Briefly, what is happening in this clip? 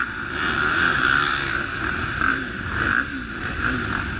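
Several motocross motorcycle engines running at a starting line, revved up and down again and again, with the loudness swelling and dropping with each rev.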